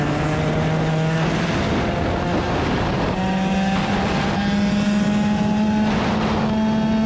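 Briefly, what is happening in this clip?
100cc two-stroke racing kart engine heard on board, its pitch climbing slowly as it pulls and dropping off again when the throttle is lifted, several times over.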